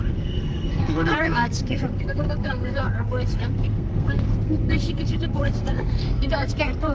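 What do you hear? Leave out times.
Steady low rumble of a car heard from inside its cabin, with voices and laughter over it.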